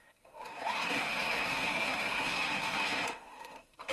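Juki sewing machine stitching a straight seam: the motor winds up over about half a second, runs at a fast, even stitch rate for a little over two seconds, then stops.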